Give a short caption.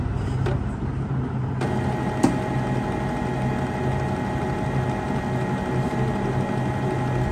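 Canon ink-tank printer running its first-time setup, its motors and pump whirring steadily to draw ink through the tubes, with a few light clicks.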